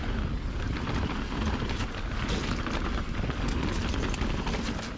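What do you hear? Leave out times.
2020 Rocky Mountain Instinct BC mountain bike riding down a trail: continuous tyre and trail noise with wind on the microphone, broken by frequent short rattles and knocks from the bike.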